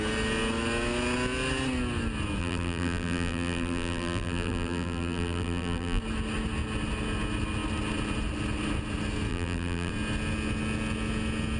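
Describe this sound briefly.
Aprilia RS 50's 50 cc two-stroke single-cylinder engine heard onboard while riding, with wind rush.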